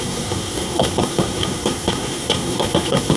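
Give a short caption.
A string of faint, irregular ticks and taps from a stylus tip on a tablet screen as handwritten labels are written.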